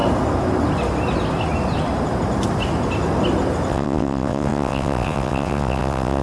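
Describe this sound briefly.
Outdoor background of a steady low rumble with scattered short, high bird chirps throughout.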